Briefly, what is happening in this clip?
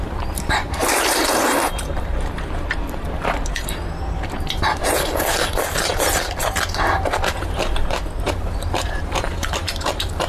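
Close-miked eating of rice noodle soup.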